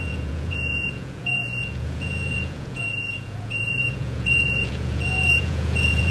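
Toyota pickup truck reversing: a high back-up alarm beeps steadily about once every three-quarters of a second over the low rumble of the running engine.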